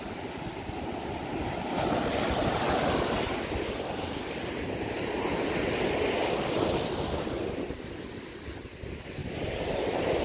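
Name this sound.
ocean waves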